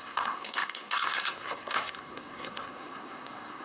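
A quick run of sharp plastic clicks and taps about a half to one and a half seconds in, then a few faint ones. They come from handling a hard plastic ATV handlebar pod and fitting a red switch into it.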